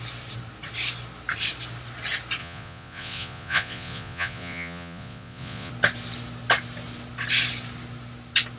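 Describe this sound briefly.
Damp flat brush spreading gesso across paper.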